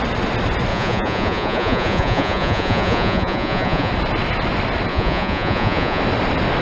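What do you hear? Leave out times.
Wind rushing over a helmet-mounted microphone at riding speed, with a Triumph Street Triple's three-cylinder engine running steadily underneath.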